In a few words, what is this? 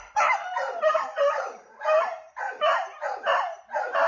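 dog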